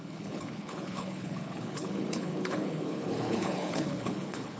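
Spiced fish broth simmering in an aluminium wok over lowered heat: a steady bubbling hiss with scattered small pops and clicks, over a low steady hum.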